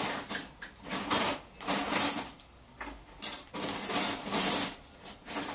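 Metal kitchen utensils scraping and knocking in about ten short, irregular strokes, as a spoon is worked against a pan or other kitchenware while vinegar is measured out.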